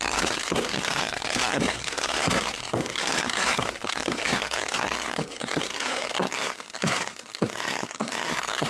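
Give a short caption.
Fireworks bursting in the air: a dense, rapid stream of bangs for about the first two-thirds, which drops off suddenly.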